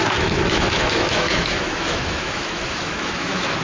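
Track racing bicycles, one with a disc wheel, passing close by on the velodrome: a rush of wheel and air noise that swells over the first second and a half, then fades to a steady outdoor background.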